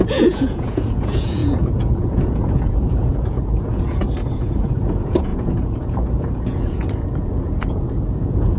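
Vehicle cabin noise while driving on a rough forest dirt road: a steady low rumble of engine and tyres, with a few short sharp knocks and rattles.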